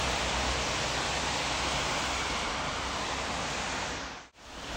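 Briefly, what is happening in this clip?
Steady rushing noise of wind and rain, with a low rumble of wind buffeting the microphone.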